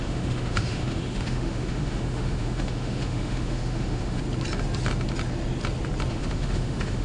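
Steady low background hum, with faint scattered clicks and rustles of fingers rolling sweet balls in powdered sugar on a china plate.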